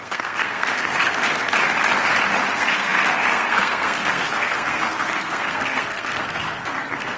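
Audience applauding. The applause starts abruptly and eases off slightly near the end.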